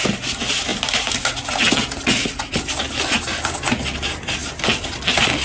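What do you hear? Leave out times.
Stiff cardstock flaps being refolded and pressed down by hand, with irregular rustling and crinkling of paper.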